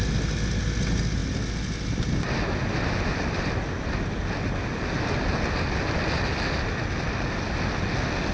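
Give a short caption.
Diesel engine of a JCB tracked excavator running as it digs sand, under strong wind buffeting the microphone.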